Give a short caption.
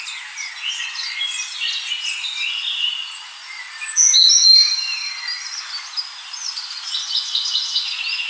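Birds chirping and trilling faintly in several short bursts, with quieter stretches between.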